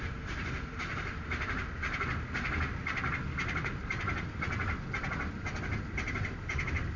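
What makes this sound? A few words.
boat engine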